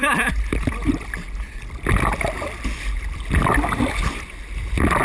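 Lake water sloshing and splashing over a camera held at the surface, in loud surges about every one and a half seconds as the waves wash over it, with a steady low rumble underneath.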